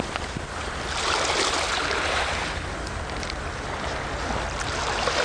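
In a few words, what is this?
sea waves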